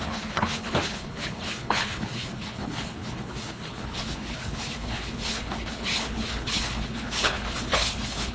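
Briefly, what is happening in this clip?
Flat floor mop pushed over a hardwood floor while a corgi puppy hangs on to the pad: a steady rubbing hiss with scattered knocks and clicks.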